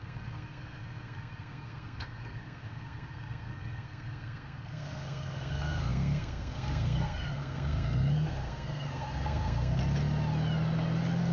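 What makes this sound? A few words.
jeep engine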